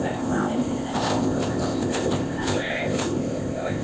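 A few short chirping calls, each an arched, quickly repeated note, sounding over a continuous murmur of background voices and low hum, with a few light clicks.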